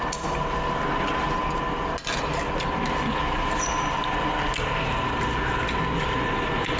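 Dining-room background hum with a few light, sharp clicks of spoons and dishes on the table.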